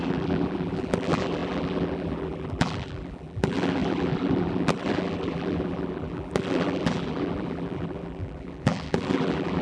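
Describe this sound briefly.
Aerial fireworks display.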